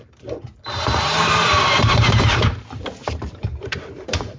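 Black+Decker LD120 20V MAX cordless drill/driver running for about two seconds, starting about a second in, as it drives a screw into a wooden block at its highest torque setting without a pilot hole. It is followed by a few light clicks and knocks.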